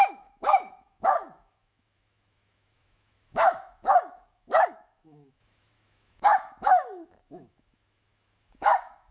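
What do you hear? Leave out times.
A small fluffy dog barking in short groups of one to four loud barks with pauses between, picked up very close by a camera strapped to the dog's own back. Faint rustling from the dog moving fills one of the pauses.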